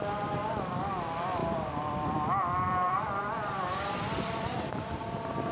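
Road traffic and vehicle noise while travelling along a street: a steady engine rumble with wind. Over it runs a long held pitched tone with several overtones that wavers and bends up and down through the middle, then steadies again.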